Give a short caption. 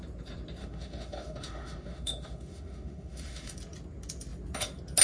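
Scattered light metallic clicks and clinks of hand tools and small motorcycle engine parts being handled.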